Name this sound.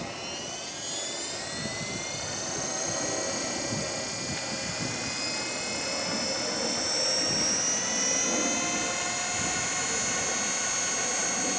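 RC helicopter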